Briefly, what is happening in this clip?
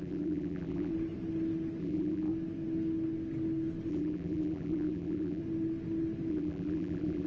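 Cabin noise of a Boeing 777-200ER taxiing after landing: a steady drone over a low rumble from the idling jet engines and the cabin air.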